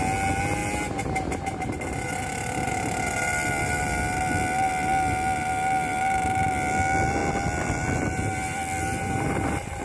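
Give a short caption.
Motorbike engine running while riding, a steady whine with a low rumble underneath.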